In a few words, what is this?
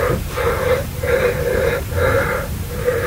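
ferret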